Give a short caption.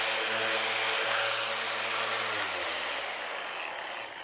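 Electric random orbital sander running against a pine rafter, a steady motor buzz with the scrub of the pad on the wood.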